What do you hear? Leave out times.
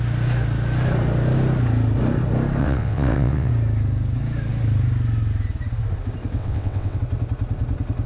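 ATV engine running under way on a dirt trail, its pitch rising and falling with the throttle.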